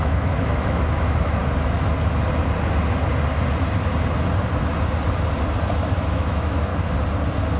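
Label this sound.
ship engine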